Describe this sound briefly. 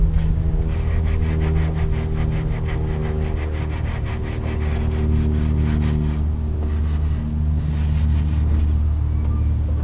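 Case 1190 tractor engine running at a steady speed.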